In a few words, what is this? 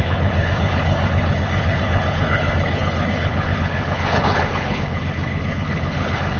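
freight train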